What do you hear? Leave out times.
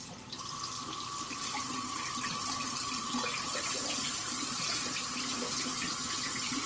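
Bathroom sink tap running steadily, left on to get the water warm.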